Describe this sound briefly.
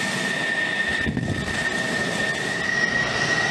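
F-16 Fighting Falcon jet engine idling.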